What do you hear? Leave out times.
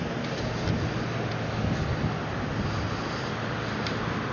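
Road traffic on a multi-lane street.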